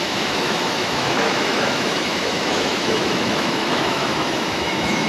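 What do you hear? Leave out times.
Steady mechanical din of an automatic bagging and palletizing line running: belt and roller conveyors and machinery, with a few faint steady whines, scattered clicks and a couple of brief high falling squeaks.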